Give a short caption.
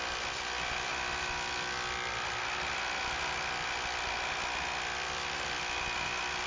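Ryobi brushless cordless impact driver hammering without a break as it drives a 10-inch, 3/4-inch lag screw into timber with no pilot hole.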